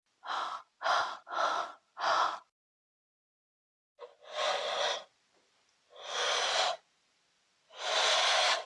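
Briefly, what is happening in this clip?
A person's breathy vocal sounds.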